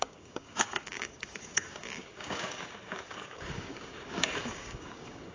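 Sharp clicks and knocks of fuel-line fittings being worked loose by hand on a quad's fuel tank, followed by rustling and bumps as the plastic fuel tank is handled and lifted off the frame.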